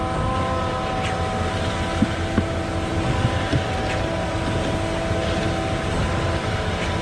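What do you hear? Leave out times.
Diesel engine of a concrete boom pump truck running steadily at an even pitch while pumping concrete.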